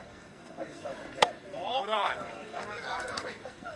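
A single sharp pop about one and a half seconds in, a pitched baseball smacking into the catcher's mitt. Voices call out across the field afterwards.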